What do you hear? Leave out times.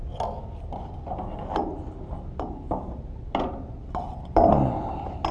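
Irregular knocks and clanks, about a dozen, of fishing gear being handled against the pier's metal railing and deck boards.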